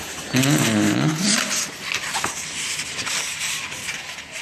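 Paper pages of a printed book rustling and scraping as it is handled and leafed through, with a brief pitched voice-like sound about half a second in.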